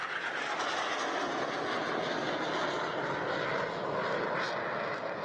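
Formation of Aermacchi MB-339 jet trainers flying past, their turbojet engines making a loud, steady rushing noise.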